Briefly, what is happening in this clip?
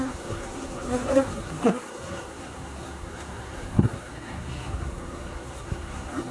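Honey bees buzzing around an open hive.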